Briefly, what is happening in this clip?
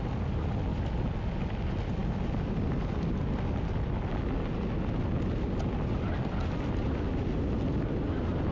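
Steady low wind rumble buffeting the microphone while a Onewheel rolls along a dirt and gravel trail, with a few scattered small ticks from gravel under the tyre.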